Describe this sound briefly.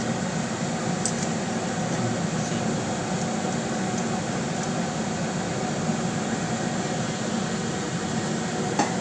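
Steady mechanical hum of kitchen equipment over a pot steaming on the stove.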